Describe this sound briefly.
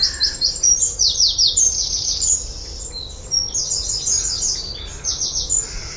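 Songbirds singing busily in a hedgerow.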